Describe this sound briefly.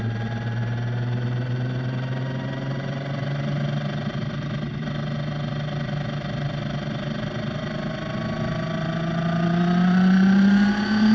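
Radical SR3 race car engine running hard on track, its note rising and falling as it accelerates and changes gear.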